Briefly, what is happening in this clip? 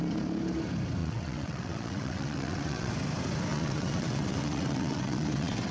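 Diesel engine of a heavily loaded self-loader truck carrying a bulldozer, running loud as it drives past close by, with a motorcycle going past alongside.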